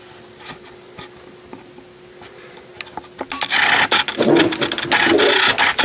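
Autofocus motor of a 50mm lens on a Canon SL2 whirring and clicking as it hunts for focus, heard through the camera's built-in microphone. It is faint at first and much louder after a sharp click about three seconds in, mixed with rustling close to the camera. This is the lens noise that spoils the audio when the camera's own mic is used.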